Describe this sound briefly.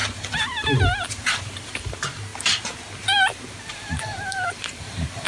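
Newborn cocker spaniel puppies squeaking and whimpering while they nurse and push for teats.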